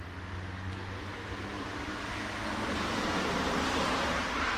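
A passing road vehicle: an even rushing noise that builds to a peak about four seconds in and starts to ease off.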